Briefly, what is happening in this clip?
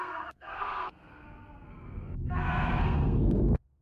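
A man's enraged screams.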